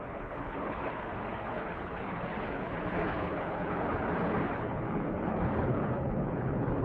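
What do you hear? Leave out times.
Milk mixture pouring from a glass bowl into clear plastic popsicle molds.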